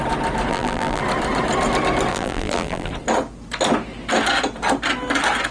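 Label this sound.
sewing machine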